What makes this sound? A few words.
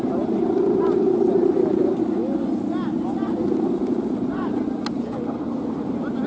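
kite hummer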